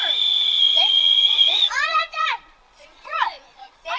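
Children's voices: a long, steady high-pitched squeal held for about two seconds at the start, then short shouts and chatter.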